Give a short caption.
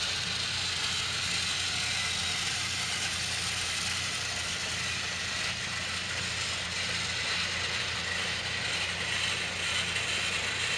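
Battery-powered TrackMaster toy train running: its small motor and gearbox whir steadily and its wheels clatter on plastic track.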